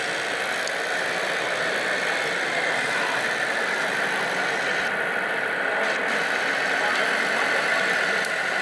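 A radio-controlled model municipal tractor running steadily as it sweeps with its front brush: an even whir with a faint high hum that drifts a little in pitch, and a couple of tiny clicks.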